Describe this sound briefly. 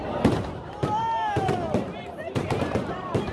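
Fireworks display: a steady run of bangs and crackling bursts.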